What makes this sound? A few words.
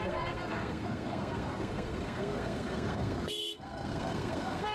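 car horn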